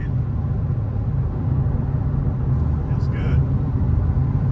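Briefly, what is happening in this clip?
Supercharged LT4 V8 of a C7 Corvette Z06, heard from inside the cabin as the car accelerates through the gears.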